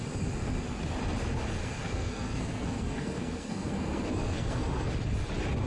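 Wind buffeting an action camera's microphone with the rumble of mountain bike tyres rolling over a dirt trail. It grows louder about four and a half seconds in as the bike picks up speed.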